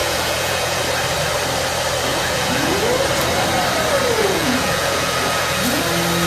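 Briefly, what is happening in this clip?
CNC flatbed cutting table's gantry drive motors whining as the cutting head moves over the sheet.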